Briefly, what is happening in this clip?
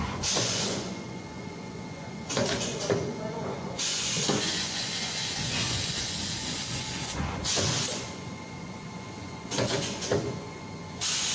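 Automatic laser saw-segment welding machine working through its cycle.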